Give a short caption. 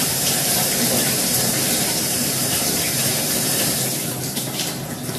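Kitchen tap running into a stainless steel sink, the water splashing over a green papaya as it is scrubbed clean by hand.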